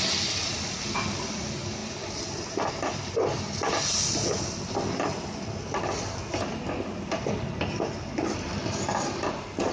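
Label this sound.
frying pan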